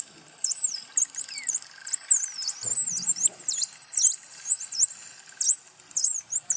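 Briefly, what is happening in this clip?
Dolphins whistling: many quick, high-pitched whistles that swoop down and back up in pitch, overlapping one another.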